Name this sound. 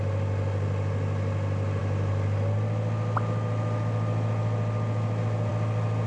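boat engine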